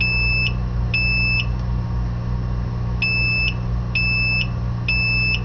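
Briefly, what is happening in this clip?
Two short hisses of freeze spray.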